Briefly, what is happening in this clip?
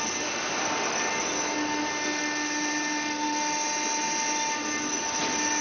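Marble CNC router spindle carving a relief into a marble slab with a small bit under coolant spray: a steady whine with a gritty cutting hiss, one lower tone cutting in and out as the bit moves through the stone.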